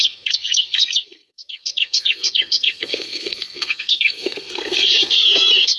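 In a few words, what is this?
bird call recording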